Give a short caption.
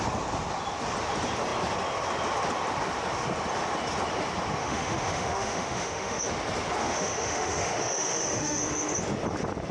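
Madurai–Chandigarh Superfast Express, an electric-hauled Indian Railways passenger train, passing close by slowly.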